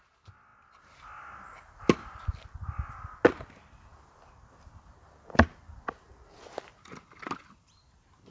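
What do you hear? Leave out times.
Splitting axe chopping firewood logs on a wooden chopping block.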